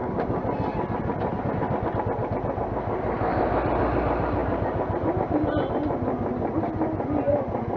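Motorcycle engine running steadily, fading in from silence at the start.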